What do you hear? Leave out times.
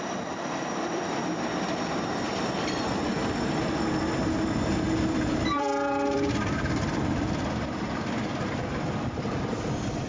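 A diesel-electric locomotive hauls a passenger train past, with steady engine and wheel-on-rail noise.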